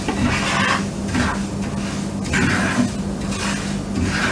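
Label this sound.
spatula stirring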